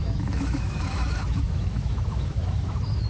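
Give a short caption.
Low steady rumble of an approaching diesel locomotive still far off.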